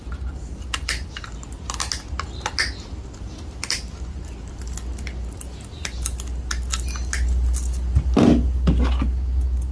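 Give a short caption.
Side cutters snipping and picking at the copper winding of a CRT deflection yoke coil: a run of scattered sharp clicks and small metal clinks over a low hum.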